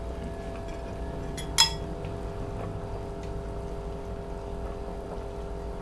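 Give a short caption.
Metal spoon scooping hot soup broth from a pot and pouring it into a glass bowl.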